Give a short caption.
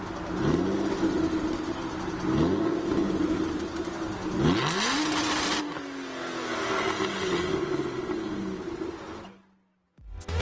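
Aston Martin V12 revved while parked.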